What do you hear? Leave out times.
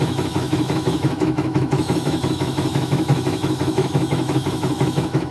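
CNY portable embroidery machine stitching a test design, its needle going in a fast, even rhythm. It runs smoothly and steadily, which the technician calls normal after the repair for messy stitches and an erratic frame.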